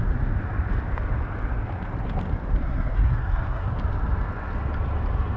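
Riding a bicycle: a steady low rumble of wind on the microphone over the hiss of tyres rolling, with a few faint ticks.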